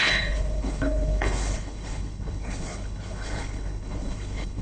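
Wooden spatula stirring thin sweet corn soup in a nonstick pan: a short scrape against the pan just after the start and a couple of light knocks about a second in, then faint swishing of the liquid.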